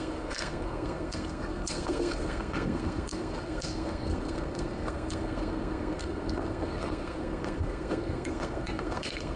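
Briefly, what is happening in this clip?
A person chewing and crunching food close to the microphone: soft, scattered sharp mouth clicks and crunches, bunched in a few spells, over a faint steady hum.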